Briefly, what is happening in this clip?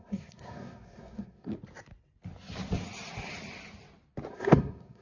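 Unboxing handling noises: cardboard packaging rustling and scraping, with metal pellet tins knocking and clinking against each other, and irregular thunks throughout.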